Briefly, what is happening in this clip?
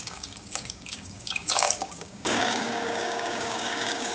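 A run of kitchen sounds. First come a few sharp knocks.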